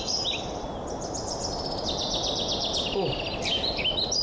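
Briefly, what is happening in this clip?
Birds chirping in quick runs of short, high, repeated call notes over a steady background hiss.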